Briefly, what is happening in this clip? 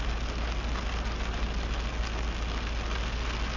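Heavy rain falling on a moving car, over a steady low rumble from the car driving.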